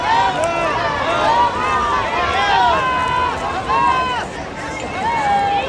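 Spectators shouting and cheering on swimmers, many high voices overlapping and calling out at once.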